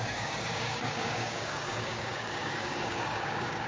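Hot caramelized sugar in a stainless steel pot sizzling and hissing steadily after water has been poured in to turn it into caramel syrup, easing off slightly over the seconds. A single sharp knock about a second in.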